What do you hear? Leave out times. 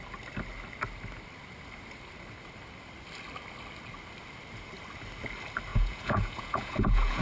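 Kayak paddling: irregular splashes and drips of paddle blades in the river water, coming in clusters.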